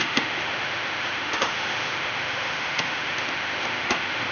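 A few faint, sharp clicks at irregular intervals as a small precision screwdriver works the screws out of a smartphone's metal motherboard bracket.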